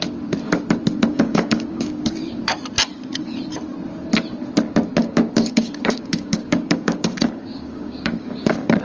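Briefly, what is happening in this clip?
Coloured ice cubes being pounded with a stone mortar and pestle.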